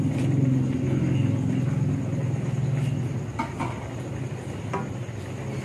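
Kitchen cooking sounds: a steady low hum under a few light clinks of kitchenware, one pair about three and a half seconds in and one about four and a half seconds in, as leafy greens go into a wok and a wooden spatula is picked up.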